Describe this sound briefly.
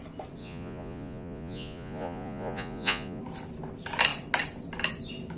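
A metal fork clicking and scraping against a dish in irregular short taps while stirring a flour batter.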